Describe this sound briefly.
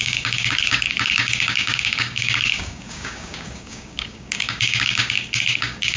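Typing on a HIBI June 60% mechanical keyboard, which has a silicone tray-mounted case, an FR4 plate and lubed CK x Haimu Pastel Peach switches.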